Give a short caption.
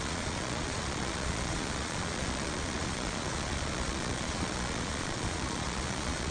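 Floodwater pouring down a concrete gravity-dam spillway and churning into the river below: a steady, unbroken rush of water.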